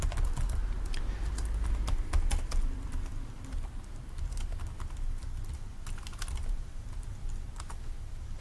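Computer keyboard being typed on, faint, in scattered key clicks over a low steady hum.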